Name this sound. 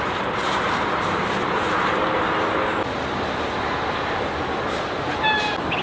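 bird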